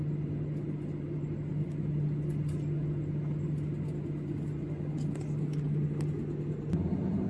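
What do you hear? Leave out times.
Boeing 737-800 cabin with its CFM56 jet engines humming steadily.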